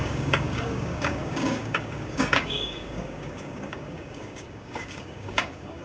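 Metal spatula striking and scraping a large flat metal griddle as fried chicken pieces are chopped: irregular sharp clanks, sometimes two in quick succession, over a low background hum.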